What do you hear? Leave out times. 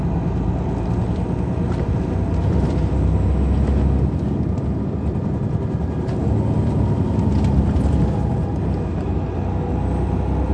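Detroit Diesel Series 60 engine of an MCI D4000 coach bus running as the bus drives, heard from inside the bus, its low note swelling a few times. Short rattles and clicks come through over it.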